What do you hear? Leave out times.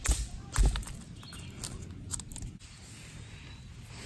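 Dry sticks snapping by hand, a run of sharp cracks.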